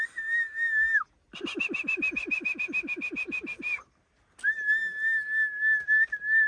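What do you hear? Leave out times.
A person whistling.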